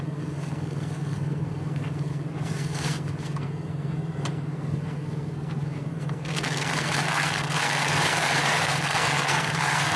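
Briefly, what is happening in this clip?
Paper sandwich wrapper being handled, with a few scattered crackles.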